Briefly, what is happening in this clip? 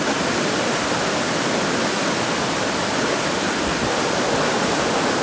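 Floodwater from the overflowing Whetstone Brook rushing steadily.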